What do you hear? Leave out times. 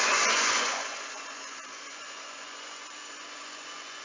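Electric hand mixer switched on.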